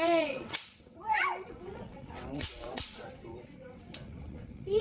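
Throw-down snap pops cracking sharply on the pavement, several times, amid short high-pitched children's squeals.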